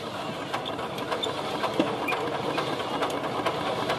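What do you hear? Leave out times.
Single-cylinder diesel engine of a walk-behind power tiller being hand-cranked.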